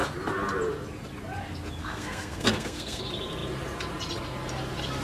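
Eating sounds from raw cucumber being bitten and chewed: scattered crisp crunches, with one sharp, loudest click about halfway through. A low, steady drone runs under them in the second half.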